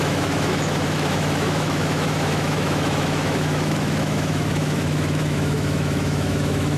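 Lifted mud truck's engine running loud at steady, constant high revs under load as it pulls against another truck in a tug-of-war, with a thick rushing noise over the engine note.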